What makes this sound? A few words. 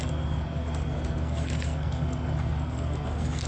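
buttercream spreading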